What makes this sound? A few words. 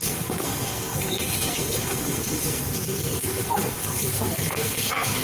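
monkey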